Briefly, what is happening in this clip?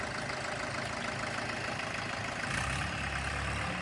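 Mahindra 585 XP Plus tractor's four-cylinder diesel engine running steadily as the tractor drives.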